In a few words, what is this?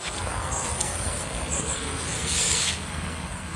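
car interior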